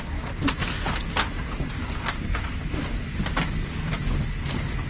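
Steady low rumble of the parked Airbus A350's cabin, with irregular light clicks and knocks from someone walking up the aisle.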